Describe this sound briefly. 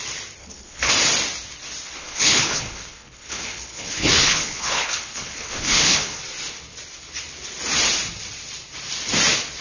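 Clear plastic wrapping on a rolled-up mattress crinkling and rustling as it is cut and pulled away.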